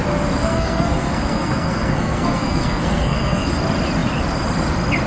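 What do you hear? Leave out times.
Insects trilling in the countryside: a steady high-pitched whine with a pulsing chirr beneath it, over a constant rushing background.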